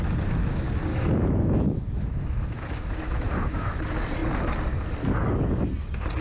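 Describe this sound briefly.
Wind rushing over the microphone and tyre noise of an NS Bikes Fuzz 29 downhill mountain bike riding fast down a dry dirt and gravel trail, with steady clicking and rattling from the bike and its chain slapping.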